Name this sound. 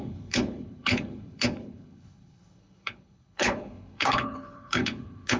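hammer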